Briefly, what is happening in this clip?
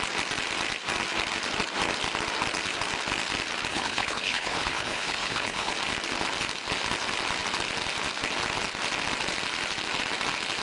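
A long string of Chinese firecrackers going off in a dense, unbroken rapid crackle of pops, steady and loud.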